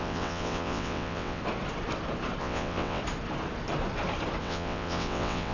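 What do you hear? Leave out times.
A steady hiss with a dense, irregular patter of small ticks.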